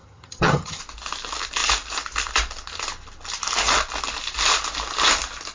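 Foil hockey card pack wrapper being torn open and crinkled by hand: a run of irregular crackling crinkles, the sharpest just under half a second in.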